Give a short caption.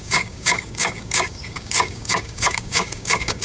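Potato pieces sizzling as they fry in oil in a cast-iron cauldron, with the scrape and clatter of a slotted spoon stirring them.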